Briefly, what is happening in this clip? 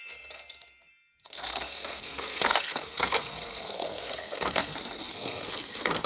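Die-cast toy cars rolling and clattering down a plastic spiral ramp, many sharp clicks and knocks as they bump along the track.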